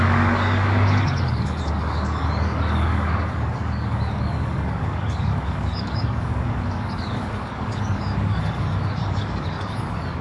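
Small birds calling with many short, high chirps, scattered throughout. Under them runs a steady low hum, louder in the first second and a half.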